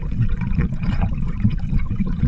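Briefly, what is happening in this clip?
Underwater recording of a kokanee trolling rig (dodger and spoon) being towed: a steady low rush of water moving past, scattered with light ticks.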